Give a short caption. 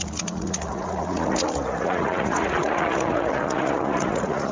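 A passing motor vehicle's engine.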